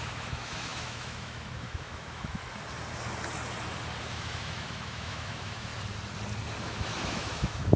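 Wind and surf noise with a steady low engine drone from a distant floatplane making its takeoff run on the water. Wind buffets the microphone in strong gusts near the end.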